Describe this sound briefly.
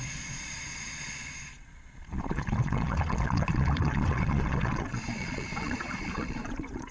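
A scuba diver breathing through a regulator underwater.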